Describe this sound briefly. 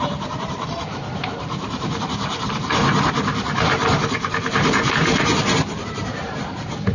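Graphite pencil shading on paper.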